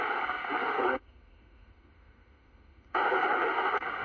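Yaesu FT-857D speaker playing NOAA weather-channel reception: hissy, band-limited receiver audio for about a second, then cut out for about two seconds. The audio comes back a little after three seconds in as the radio is stepped from 162.400 to 162.500 MHz.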